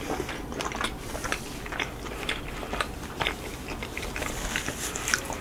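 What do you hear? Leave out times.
Close-miked chewing of a soft strawberry chapssal-tteok, a glutinous rice cake filled with fresh strawberry and red bean paste. The chewing is faint.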